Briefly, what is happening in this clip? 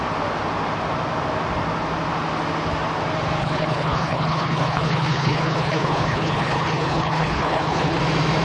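Class 70 diesel-electric locomotive's GE PowerHaul V16 engine running under power as it hauls a container train past.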